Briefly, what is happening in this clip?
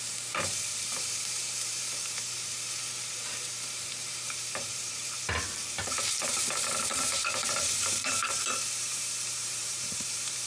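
Minced garlic and sliced onions sizzling in oil in a nonstick frying pan, stirred with a wooden spatula that scrapes and clicks against the pan. The sizzle swells louder at times and eases off in between.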